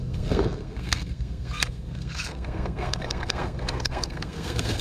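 Fishing tackle being handled: an irregular string of sharp clicks and scraping noises, growing denser in the second half, over a steady low rumble.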